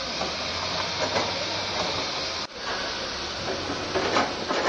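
Heavy earth-moving machinery, a tracked excavator and wheel loaders, running steadily while clearing landslide debris, with louder scraping and clanking of buckets on rock and mud near the end. The sound cuts out for an instant about halfway through.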